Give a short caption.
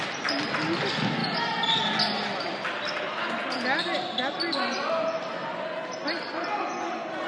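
Basketball being dribbled on a hardwood gym floor under the echoing chatter and shouts of spectators and players.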